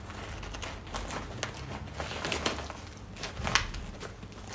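Stiff sego gele headwrap fabric rustling and crinkling faintly under the hands as it is adjusted and pinned, with a few sharper crinkles, the clearest about three-quarters through.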